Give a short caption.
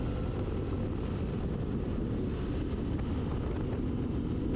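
Motorcycle engine running steadily at cruising speed, mixed with heavy wind rush on the microphone.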